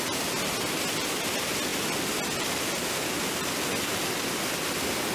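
Waterfall pouring down over rock ledges, a steady, even rush of water.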